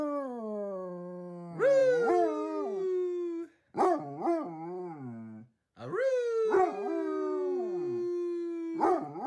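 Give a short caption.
Basset hound howling.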